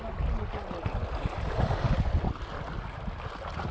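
Wind buffeting the microphone over waves washing against the rocks of a sea breakwater, swelling briefly about two seconds in.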